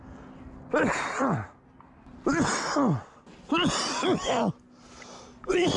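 A man coughing hard four times over about six seconds, a coughing fit brought on by the exertion of pushing a heavy e-bike up a steep hill; he is asthmatic and takes it as his breathing giving out.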